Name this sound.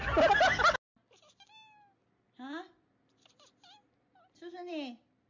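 cat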